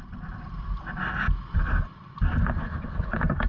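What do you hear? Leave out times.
Low rumble of wind and water around a small outrigger canoe, with a faint steady high tone throughout. Several clusters of short, loud handling noises come as crab bait is worked onto a hook on a styrofoam float.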